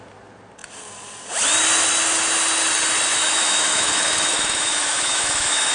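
Cordless drill boring a 1/8-inch pin hole down into ash. It starts about a second in, runs at a steady pitch for about five seconds, and cuts off sharply at the end.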